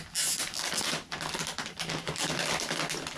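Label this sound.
snack bag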